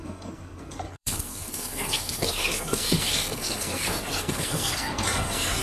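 A steady hiss of food cooking on the stove starts abruptly about a second in, after a short quieter stretch.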